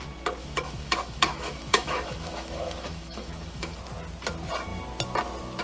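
A spoon stirring risotto rice in a frying pan, with irregular scrapes and clicks against the pan over a low sizzle as the ladled broth cooks down into the rice.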